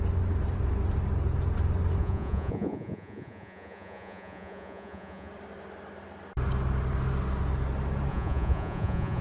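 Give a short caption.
Motorhome engine running under load on a steep uphill climb, heard from inside the cab as a loud low rumble.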